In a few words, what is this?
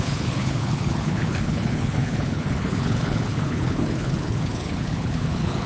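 motorcycle engine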